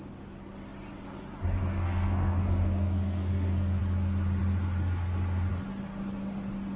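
A large ship's horn sounds one long, deep, steady blast of about four seconds, starting and stopping sharply, over a steady low hum.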